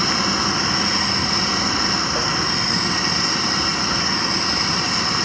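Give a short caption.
Steady hissing roar from a gas-fired traditional popcorn machine while its heated vessel is turned by hand, running evenly without a break.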